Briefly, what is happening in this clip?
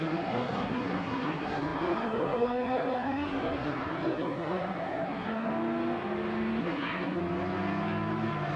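Racing motorcycles at race pace, several engines overlapping, their pitch climbing through the gears and dropping off under braking again and again.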